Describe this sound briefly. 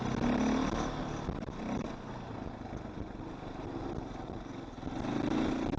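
Dirt bike engine heard from onboard while riding a trail, running steadily with throttle surges.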